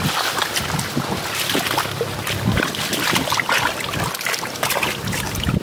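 Water splashing and sloshing as a bamboo plunge basket is worked in shallow marsh water and a hand gropes inside it for a trapped snakehead, in many short irregular splashes. Wind buffets the microphone.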